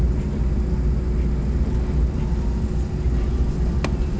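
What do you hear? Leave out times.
Passenger train running through a long rail tunnel, heard from inside the coach: a steady low rumble with a faint steady hum.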